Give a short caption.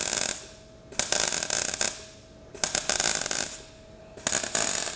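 220-volt MIG welder laying a butt weld on auto body sheet metal in short stitches.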